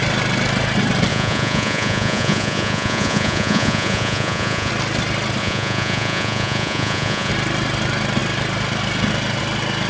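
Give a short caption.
Engine of an Agria walk-behind motor hoe (rotary tiller) running steadily as its tines churn through rain-soaked, heavy soil.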